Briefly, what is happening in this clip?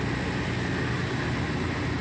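Engine and road noise of a moving vehicle heard from inside its cab: a steady low engine hum whose pitch rises and falls with speed, over tyre and wind noise.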